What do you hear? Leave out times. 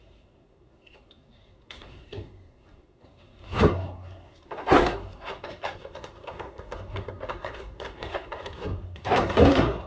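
Wooden floor slats of a cat cage knocking, rubbing and clattering against the plastic tray as a cat paws and noses between them for dropped food: irregular clicks and thuds, with a few louder bursts of clatter.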